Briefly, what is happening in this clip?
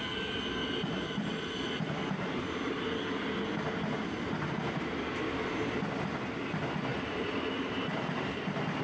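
Level crossing warning bells ring steadily while a Metro Trains Melbourne electric suburban train passes over the crossing.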